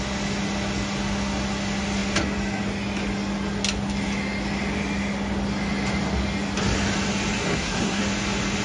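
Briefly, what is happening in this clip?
EMCO Turn 425 MC CNC twin-spindle lathe powered up, giving a steady machine hum with a couple of sharp clicks.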